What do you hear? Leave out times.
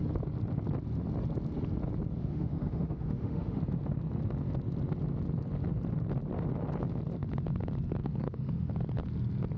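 Motorcycle engine running under way, with heavy wind noise on the microphone.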